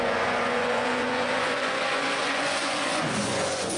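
Two drag race cars launching and running down the strip at full throttle, their engines loud with a note that climbs slowly. A lower engine note joins about three seconds in.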